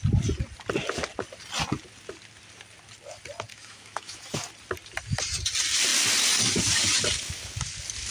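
Leafy brush and dry twigs rustling and crackling as someone pushes through them, with scattered snaps and low thumps. A louder rush of rustling comes about five and a half seconds in, lasts a second or so, and returns near the end.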